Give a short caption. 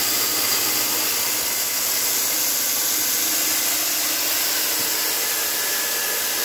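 A 3 HP mini rice mill, driven by an electric motor, running steadily under load as it mills rice, with the milled grain pouring down its chute.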